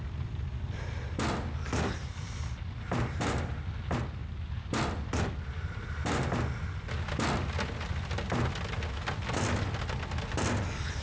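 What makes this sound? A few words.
window taps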